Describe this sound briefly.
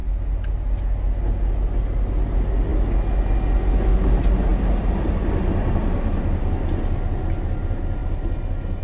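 TasRail DQ class diesel-electric locomotive running light past a level crossing.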